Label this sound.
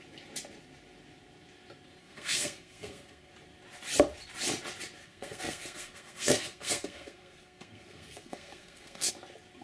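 hands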